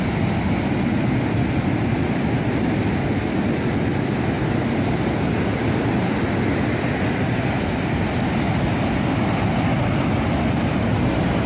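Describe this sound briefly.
Ocean surf breaking and washing up a sandy beach: a steady rushing roar of waves that swells and eases gently.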